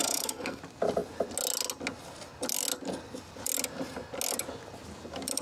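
Socket ratchet wrench clicking in short bursts of rapid clicks, about once a second, as its handle is swung back and forth to undo a lawn mower's blade bolt.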